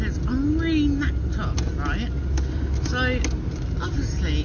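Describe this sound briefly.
Steady low road rumble inside a moving vehicle's cabin, with a voice talking on the radio over it.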